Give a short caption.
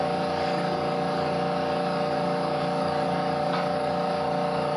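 Air compressor for spray-varnishing running steadily with a constant motor hum. Over it come stretches of hissing air.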